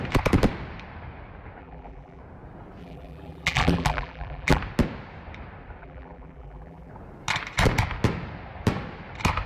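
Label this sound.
fireworks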